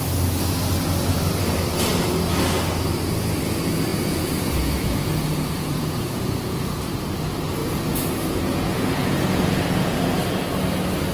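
Nitrogen tyre-inflation machine at work: a steady motor hum that stops with a soft thud about five seconds in, with short hisses about two seconds and eight seconds in, over a steady background rumble.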